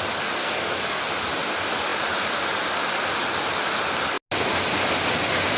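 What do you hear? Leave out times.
Steady rush of water flowing over rocks.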